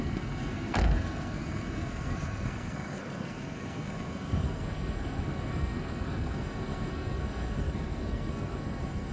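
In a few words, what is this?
car door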